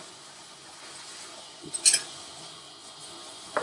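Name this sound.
spray bottle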